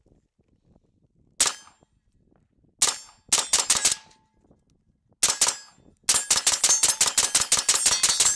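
Suppressed AR-15 chambered in 7.62x39 firing semi-automatic: a single shot, a quick group of about four, another single shot, then a rapid string of about six shots a second. Steel targets ring briefly after hits.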